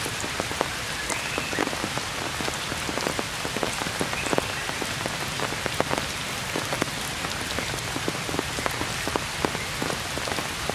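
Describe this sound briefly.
Heavy rain falling on forest foliage.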